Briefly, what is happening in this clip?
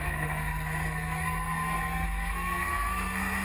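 Sylva Phoenix sports racing car's engine heard onboard at speed, its pitch climbing under acceleration and dropping sharply at gear changes.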